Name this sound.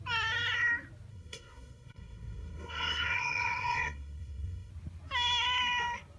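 cat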